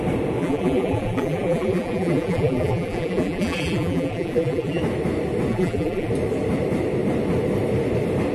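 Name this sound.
train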